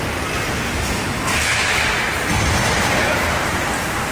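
Ice hockey play heard from rinkside over a steady rink hum. About one and a half seconds in, skate blades scrape hard on the ice for about a second. Then a thud against the boards follows.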